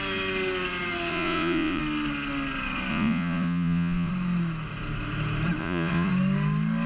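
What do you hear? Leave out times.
Yamaha R6 (5EB) 600 cc inline-four sport-bike engine heard onboard at track speed, its pitch climbing under acceleration and dropping sharply at gear changes and braking, several times over, with steady wind rush.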